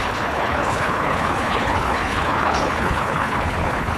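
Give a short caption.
Steady outdoor city background noise, a constant even hiss and rumble.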